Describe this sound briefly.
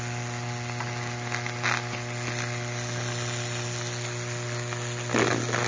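Microwave oven transformer buzzing with a steady mains hum as its high voltage arcs and burns through a board wetted with baking soda solution.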